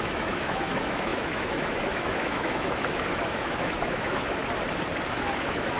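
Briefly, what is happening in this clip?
Steady, even rushing of a small woodland stream, with no distinct events standing out.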